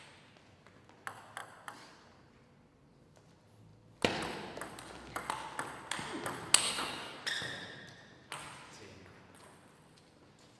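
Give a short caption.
A plastic table tennis ball clicking off rubber-faced bats and the table in quick runs of hits, each hit ringing briefly.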